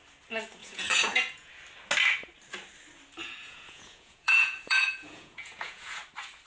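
A knife knocking and clinking against a metal baking pan as a baked flatbread is cut and pulled apart: several separate knocks, the loudest two close together just before four and a half seconds in, each ringing briefly.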